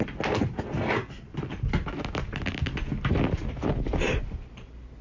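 A rapid, irregular run of close rustling, scratching and clicking noises that fades out about four and a half seconds in.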